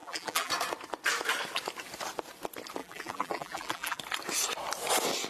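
Close-miked eating sounds: wet mouth smacks and squelchy clicks as a squeezed fruit jelly is chewed and swallowed, then a bite into a strawberry cream dessert near the end.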